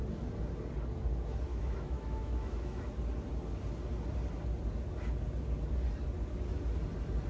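A person blowing steadily on wet acrylic pouring paint to open up cells, heard as an even, breathy rush over a low rumble.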